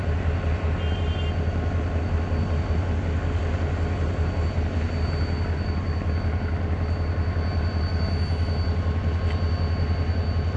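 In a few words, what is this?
diesel locomotive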